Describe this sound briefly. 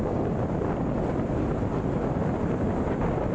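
Wind buffeting the microphone on a moving motorcycle, a steady low rumble.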